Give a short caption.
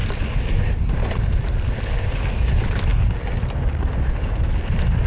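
Wind buffeting the GoPro's microphone as a mountain bike descends a dirt singletrack, with tyres running over the dirt and scattered clicks and rattles from the bike.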